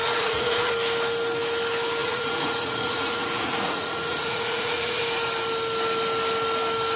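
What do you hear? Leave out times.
Stainless-steel wet-and-dry vacuum cleaner running steadily, an even motor whine over a rushing hiss, as its hose nozzle sucks dust out of a car's engine bay.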